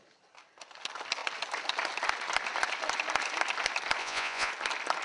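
Crowd applauding: the clapping starts about a second in, builds quickly and then holds steady and dense.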